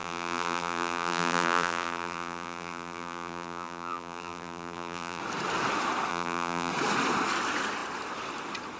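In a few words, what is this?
ocean waves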